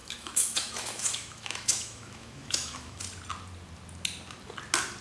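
Raw rice-field crab shells crunching and cracking as they are bitten and chewed, with wet chewing between sharp crunches that come about every half second to a second.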